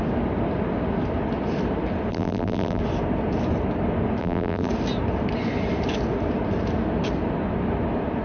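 Steady low outdoor rumble, like wind or distant rushing water, with a few faint scrapes or clicks now and then.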